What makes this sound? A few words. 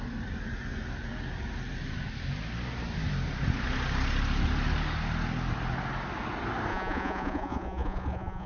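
car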